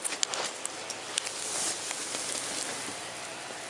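Scattered light clicks and rustling from handling and moving around a seat cushion, with a brief hiss about two seconds in.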